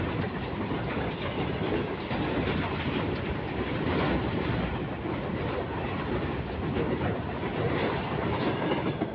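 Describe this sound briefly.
Freight train of covered boxcar wagons passing close by, its wheels running on the rails in a loud, steady noise.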